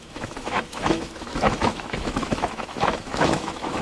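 A hiker's footsteps on a trail, a steady walking pace of about two steps a second.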